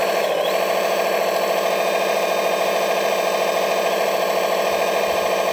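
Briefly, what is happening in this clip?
Radio-controlled scale model machine running with a steady engine-like drone.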